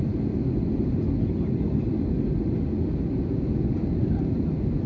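Jet airliner cabin noise on final approach, heard from a window seat beside the engine: a steady, even rumble of engine and airflow.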